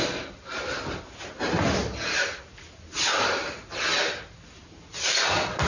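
A man's heavy, gasping breaths during burpees, with thuds of hands and feet landing on a stone floor; the two heaviest thumps come about one and a half seconds in and near the end.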